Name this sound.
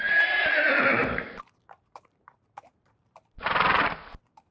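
horse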